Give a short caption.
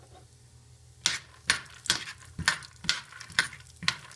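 A utensil stirring raw red-skinned peanuts in oil in a metal frying pan.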